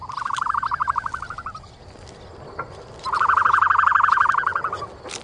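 Two rapid, evenly pulsed animal trills, each just under two seconds long, the second louder.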